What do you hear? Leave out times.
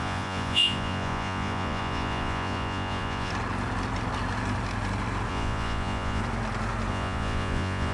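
Kawasaki Zephyr 400's air-cooled inline-four, bored up to 470cc on FCR carburettors, idling steadily.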